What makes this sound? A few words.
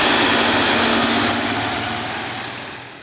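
truck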